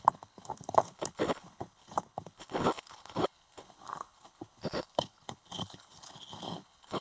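Irregular sharp knocks and clacks of wood on wood, in two bursts, the second starting a little past halfway.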